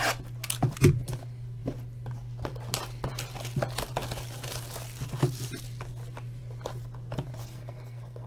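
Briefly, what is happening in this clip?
Trading-card box packaging being opened by hand, crinkling and tearing in irregular crackles and snaps over a steady low hum.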